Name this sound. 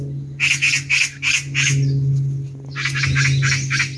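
magpie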